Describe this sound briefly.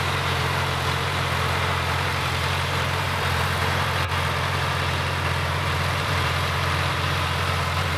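Engine of a barge-mounted excavator pile-driving rig idling, a steady low hum with no hammer blows.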